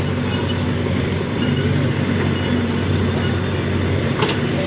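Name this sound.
backhoe loader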